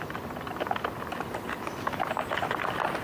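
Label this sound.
hooves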